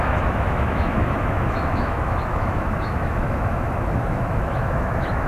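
A Boeing 777F's two GE90-115B turbofans at takeoff thrust as the freighter climbs out: a steady, deep jet roar that eases slightly as it pulls away.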